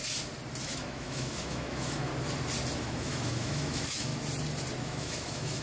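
Clear plastic packaging crinkling as a small wrapped part is unwrapped by hand, with a few sharp crackles, over a steady low hum.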